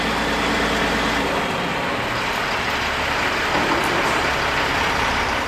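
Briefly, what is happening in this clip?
Heavy diesel engine idling.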